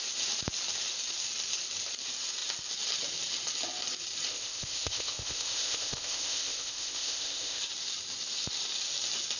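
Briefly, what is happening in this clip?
Diced capsicum and onion sizzling in a little hot oil in a kadai, just added for a light fry: a steady hiss broken by a few sharp clicks.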